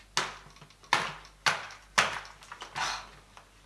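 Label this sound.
handling noise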